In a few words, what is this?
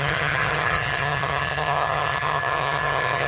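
jet engine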